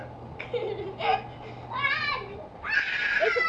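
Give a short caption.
A young girl squealing and giggling while being bounced about on a man's shoulders.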